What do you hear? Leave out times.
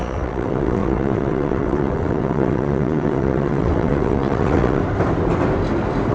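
Running sound inside a Keio 8000 series electric train car with Hitachi SiC traction equipment, heard in motion.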